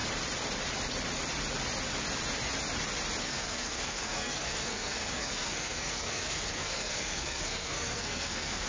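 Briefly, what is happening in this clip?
Heavy monsoon rain pouring down in a steady, even hiss.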